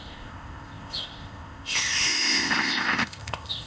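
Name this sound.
spray can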